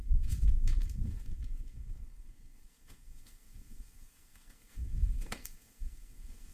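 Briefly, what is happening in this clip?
An acrylic cutter scoring a plexiglass sheet along a wooden straightedge, giving sharp scraping clicks, mixed with bouts of low thudding and rumbling from handling the sheet.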